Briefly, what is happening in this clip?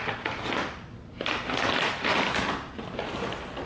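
A stiff foil-lined snack bag crinkling loudly in two long bursts as it is handled.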